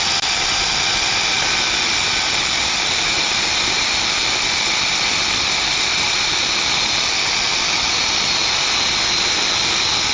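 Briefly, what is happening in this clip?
Angle grinder fitted with a chainsaw converter attachment, running at full speed with a steady high whine and chain rattle.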